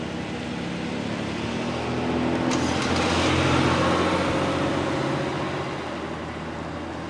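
Steady outdoor background noise with a low motor-vehicle engine hum that grows louder around the middle and fades again, and a single sharp click just after two seconds in.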